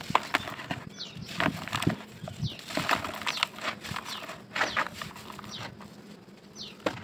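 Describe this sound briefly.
Dry sand-cement chunks being crushed and crumbled by hand into a basin: gritty crackling and crunching as pieces break and powder falls.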